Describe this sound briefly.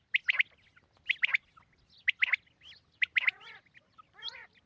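Quail (batair) calling over and over.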